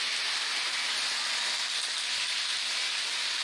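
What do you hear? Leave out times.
Toy electric trains running on an O-gauge tinplate three-rail layout: a steady whirring, rushing rolling noise with a faint low hum under it.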